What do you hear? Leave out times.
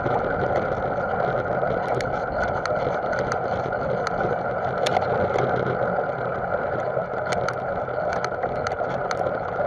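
Mountain bike riding over a dry dirt and sand track, heard from the rider's action camera: steady tyre and wind noise with frequent sharp rattles and clicks from the bike over bumps.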